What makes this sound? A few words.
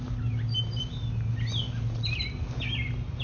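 bird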